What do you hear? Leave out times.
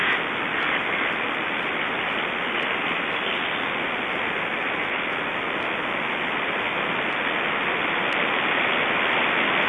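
Steady hiss of static from a wildlife nest camera's microphone, with no distinct calls.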